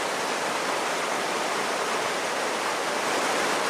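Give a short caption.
Alpine mountain stream rushing and cascading over rocks, a steady, even rush of water.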